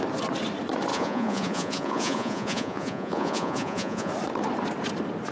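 Tennis serve and rally on an indoor hard court: four sharp racket strikes on the ball a little over a second apart, with the players' shoes scuffing and squeaking on the court between shots.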